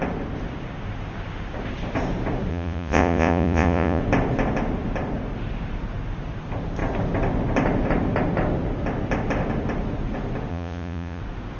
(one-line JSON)
{"title": "Punto Franco Nord, Trieste, Italy - wind moves iron gate", "date": "2013-09-11 15:30:00", "description": "Trieste, punto Franco Nord, abandoned former stables building, wind is moving the iron gate, heard inside the building.\n(SD702, AT BP4025)", "latitude": "45.67", "longitude": "13.76", "altitude": "3", "timezone": "Europe/Rome"}